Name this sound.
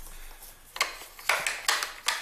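plastic valve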